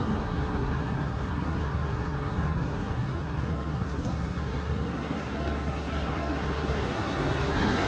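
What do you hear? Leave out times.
Road traffic: cars driving past on a roadway in a steady wash of tyre and engine noise.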